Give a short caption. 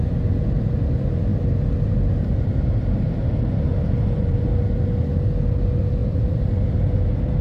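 Cabin noise inside a jet airliner rolling along the runway after landing: a steady rumble of the engines and wheels.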